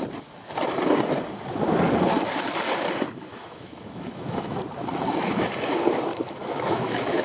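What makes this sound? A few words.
wind noise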